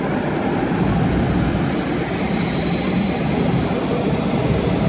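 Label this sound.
aircraft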